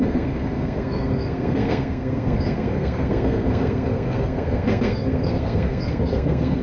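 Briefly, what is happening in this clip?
Joshin Line electric train running along the track, heard on board.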